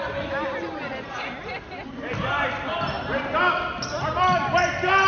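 Basketball game on a gym's hardwood floor: sneakers squeak in short, sharp chirps and the ball bounces, with voices in a large, echoing hall. The squeaks come thickest in the last two seconds as players run down the court.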